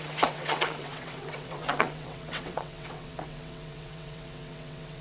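Light clicks and knocks from a door handle being worked and people moving about at the door, over a steady low electrical hum. The clicks stop about three seconds in, leaving only the hum.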